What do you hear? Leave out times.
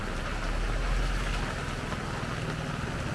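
Heavy rain falling steadily, with an SUV's engine running close by as it passes.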